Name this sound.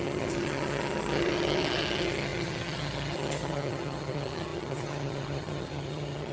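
motor vehicle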